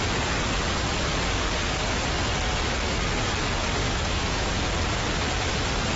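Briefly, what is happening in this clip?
A dense, distorted wall of noise from dozens of video soundtracks layered on top of one another, clipped near full level, with no single sound standing out.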